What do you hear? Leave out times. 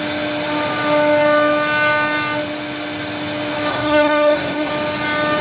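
CNC router spindle running with a steady whine while its bit carves a relief pattern into a wooden panel, over a steady hiss.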